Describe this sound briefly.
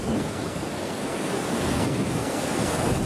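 Gale-force wind rushing through woodland treetops and buffeting the microphone, a loud, continuous noise that swells and eases slightly with the gusts.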